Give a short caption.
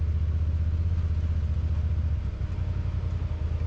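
Side-by-side UTV engine running steadily with a deep, even hum.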